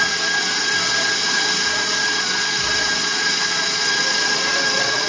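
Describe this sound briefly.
Electric stand mixer running at a steady speed, mixing batter in its glass bowl: a constant motor hum with a steady high whine.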